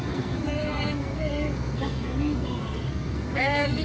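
Steady road and engine rumble heard from inside a moving car, with people talking faintly over it and a brief rising exclamation near the end.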